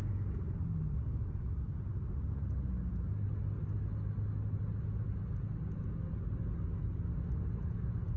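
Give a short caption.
Car engine and road noise heard from inside the cabin: a steady low drone whose pitch creeps up slowly.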